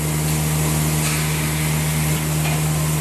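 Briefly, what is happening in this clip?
Thermoforming machine running: a steady machine hum with hiss, broken by occasional knocks as the forming press works.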